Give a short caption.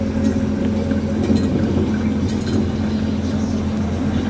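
DoAll 16-inch vertical bandsaw, Model 1612-1, running with no workpiece: a steady hum from its drive and the blade running over the wheels.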